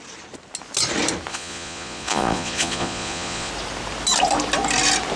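Sharp metal clicks and clanks from handling a camp stove and a steel pot. There is a louder knock about two seconds in and a quick run of clicks near the end.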